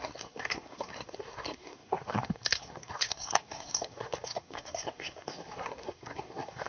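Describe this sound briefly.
A person chewing and biting crispy fried tangsuyuk (Korean sweet-and-sour pork) close to the microphone: a continuous, irregular run of crunches.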